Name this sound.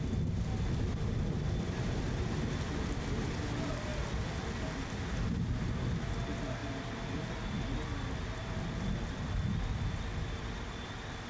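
thunder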